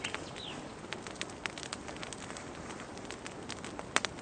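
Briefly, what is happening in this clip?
A fire crackling, with sharp irregular pops over a steady hiss.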